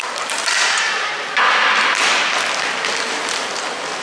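Referee's whistle, one short sharp blast, stopping play in an inline hockey game. About a second and a half later comes a sudden burst of rink noise that fades away.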